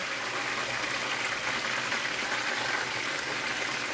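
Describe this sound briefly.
Chicken pieces frying in hot oil in a deep skillet, a steady sizzle while they are turned over with tongs. The sizzle has settled down, the cook's cue that the first side is done and it is time to turn the pieces.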